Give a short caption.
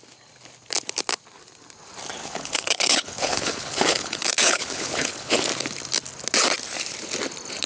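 Geotextile fabric crinkling and rustling as the roll is pulled and unrolled over gravel.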